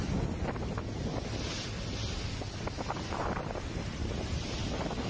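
Strong wind buffeting a camera microphone out on the open sea, over the rush of waves and water. It cuts in suddenly after silence.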